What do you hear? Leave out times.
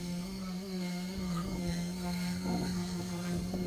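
Dual-action orbital polisher running, buffing compound into a car's hood paint with a steady, even-pitched hum.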